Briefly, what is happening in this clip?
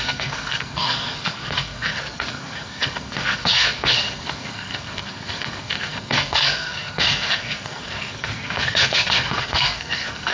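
Punches landing on a hanging heavy bag: sharp hits in quick flurries of a few blows.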